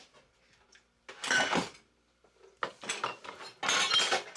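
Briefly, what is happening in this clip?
Metal can of ham being worked with a hand-held can opener.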